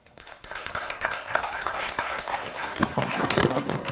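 Audience applauding: scattered claps begin just after the start and swell within about a second into steady applause.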